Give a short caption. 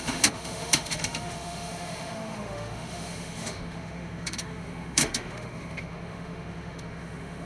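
Case IH Magnum tractor engine running steadily under load while it pulls a chisel plow through brush, heard from the cab.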